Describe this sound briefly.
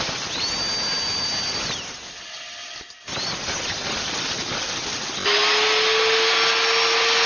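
Electric die grinder with an abrasive drum grinding steel, enlarging a laser-cut hole in a steel plate. There are a few short bursts of grinding with brief breaks.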